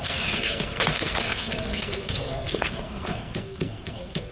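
Wooden pestle pounding green nhót (oleaster) fruit with coarse salt in a plastic bowl: a run of sharp, irregular knocks, about three a second.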